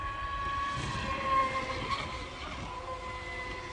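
Pro Boat Recoil 2 RC boat's brushless electric motor running at speed: a steady high whine, over the hiss of its hull and spray on the water.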